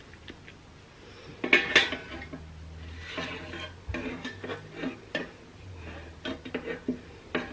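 A spatula and an air fryer basket clattering and knocking together as a stuffed chicken breast is set into the basket, with the loudest clank about one and a half seconds in and lighter knocks after.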